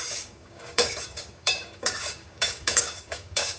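Steel spoon scraping and stirring chopped nuts around a stainless steel frying pan while they roast in ghee, in short strokes about twice a second.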